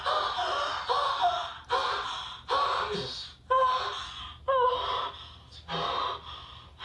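A woman gasping and breathing hard, with a voice in each breath, in a string of short bursts about once a second that grow fainter near the end.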